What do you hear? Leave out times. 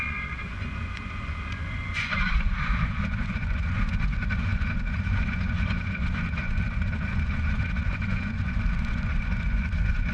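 Heavy trailer rolling along a paved road, heard from right beside its tyres: a steady low road rumble with a few high whining tones.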